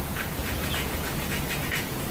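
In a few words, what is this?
paintbrush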